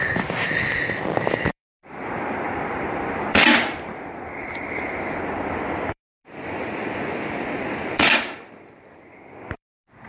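Pellet gun fired twice, about four and a half seconds apart. Each shot is a single sharp crack that dies away quickly.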